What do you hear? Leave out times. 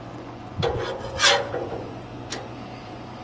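A metal spatula scraping and tapping on a flat-top griddle in a few short strokes.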